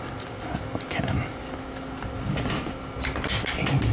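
Metal-on-metal clicks and clinks of the rifle's takedown bolt being worked loose from the receiver. Quiet handling at first, then a quick cluster of sharp clicks about three seconds in.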